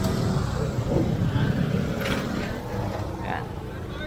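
Street traffic: a motor vehicle engine running close by, its low hum fading over the few seconds, with faint voices in the background.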